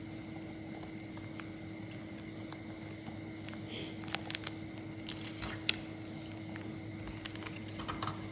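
Scattered light clicks and plastic rustles as sausages in a plastic cup and a red plastic sausage wrapper are handled, over a steady low hum.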